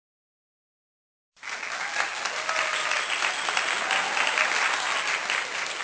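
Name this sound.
applause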